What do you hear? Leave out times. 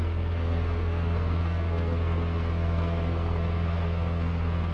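Cessna 152's four-cylinder Lycoming engine heard from inside the cockpit.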